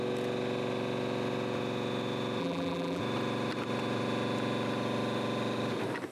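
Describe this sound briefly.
Pneumatic random-orbital sander running at a steady speed, sanding the paint off a plastic bumper with 120-grit paper.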